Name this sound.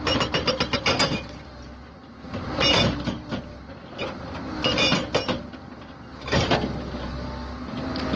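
hydraulic breaker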